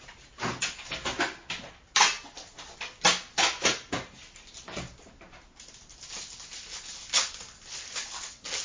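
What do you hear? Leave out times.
Foil trading-card pack wrappers and cards being handled and torn open: irregular crinkles, rustles and sharp clicks.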